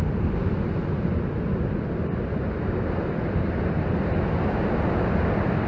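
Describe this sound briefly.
Typhoon swell breaking as surf and washing over the shallows: a steady rush of whitewater that rises and falls a little as the waves break.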